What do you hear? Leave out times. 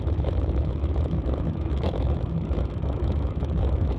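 Steady rumble of wind buffeting the microphone, with rattling and small knocks as the camera jolts over a rough dirt track at speed.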